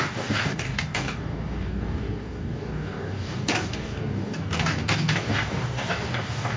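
Irregular clacking of keys being typed on, over a steady low hum.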